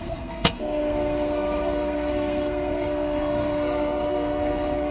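Freight locomotive air horn sounding one long, steady multi-note chord, starting about a second in just after a short click, over the low rumble of the running train.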